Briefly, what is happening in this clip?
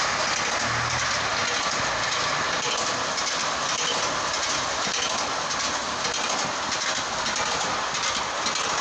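Steady clattering and rattling of bagged banana bunches travelling on trolleys along an overhead steel cableway, with the rustle of the plastic bunch covers.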